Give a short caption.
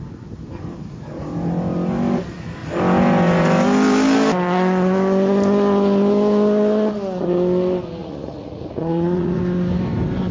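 A Ford Escort Mk1 rally car's four-cylinder engine at high revs as the car races past on gravel.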